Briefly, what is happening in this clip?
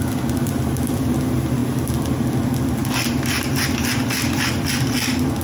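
Steady low hum with faint crackling from fried rice resting on a hot steel teppanyaki griddle.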